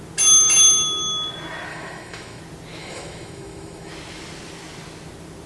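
Interval timer's bell chiming, struck twice in quick succession and ringing for about a second: the signal that the 10-second plank hold is over and the 20-second work round begins.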